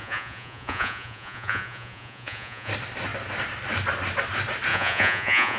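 Hands handling a frozen food item: scattered knocks and clicks with rustling, over a steady low hum.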